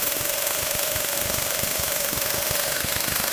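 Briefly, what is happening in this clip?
Homemade two-stroke compressed-air engine running fast and steadily, a rapid chatter of air pulses with hissing air and a steady whine beneath.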